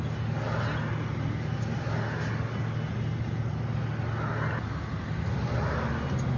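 Scania OmniLink CK94UB city bus heard from inside the passenger cabin while driving: a steady low engine hum over road and tyre noise, with other traffic passing by.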